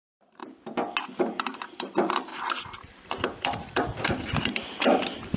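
Desert Tactical Arms SRS bolt-action rifle being handled at the bench: a run of irregular clicks and knocks starting about half a second in.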